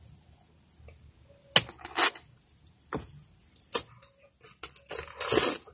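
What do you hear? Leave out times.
Close-up eating sounds of a person working on a sauced fried chicken wing: irregular crunching of the fried coating, chewing and lip smacks.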